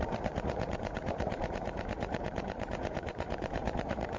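Paintball marker firing a rapid, steady string of shots, about a dozen a second, which stops near the end.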